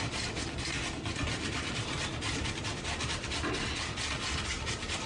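Raw potato being shredded by hand on a grater: quick, repeated rasping strokes.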